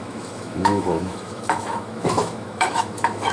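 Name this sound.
spatula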